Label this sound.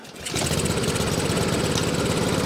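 lawnmower engine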